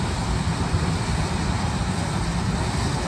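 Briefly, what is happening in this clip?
Steam shovels working hard enough to drive showers of sparks out of their stacks: a steady rumble and hiss with no separate exhaust beats.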